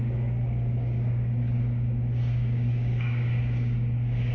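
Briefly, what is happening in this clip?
Ice hockey play in an indoor rink over a loud, steady low machine hum: scattered clacks of sticks, puck and skates on the ice.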